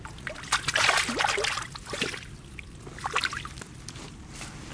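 Hooked crucian carp splashing at the water's surface as it is drawn in to the bank, in several irregular bursts of splashing and sloshing water.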